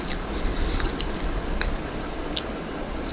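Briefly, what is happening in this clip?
Two people eating spicy ramen noodles with forks: chewing and slurping, with many irregular little clicks and scrapes of the forks on the plates.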